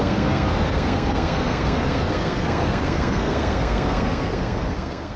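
A waterfall's falling water making a steady, dense rushing, heavy in the low end, that fades out over the last second or so.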